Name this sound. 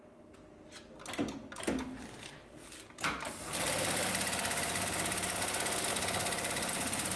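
sewing machine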